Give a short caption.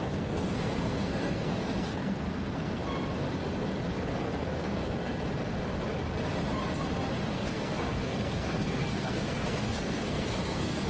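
A freight train's Norfolk Southern gondola cars rolling steadily past, with continuous steel wheel-on-rail noise.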